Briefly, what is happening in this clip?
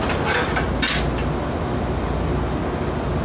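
Light metallic clicks and clatter of a small steel computer case's parts being handled and pulled out, with a few sharper knocks.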